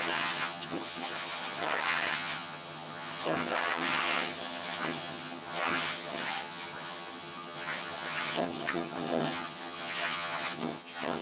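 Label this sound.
waves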